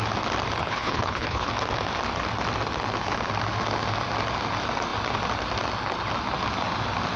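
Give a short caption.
Steady rain falling, dense with the ticks of individual drops striking an umbrella held overhead.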